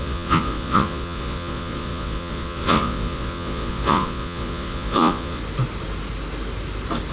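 European hornet working its mandibles at the wall's edge: about six faint, sharp clicks at irregular intervals over near silence, the loudest a little past the middle.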